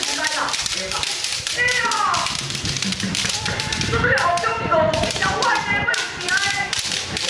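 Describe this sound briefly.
Many bamboo shinai clacking together in a quick, irregular patter as a group of young kendo students in armour drill, with children's shouts rising and falling over it several times.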